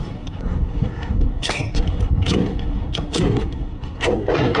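Steel ratchet-strap buckle being worked by hand: a series of sharp metallic clicks, about one a second, from a little over one and a half seconds in.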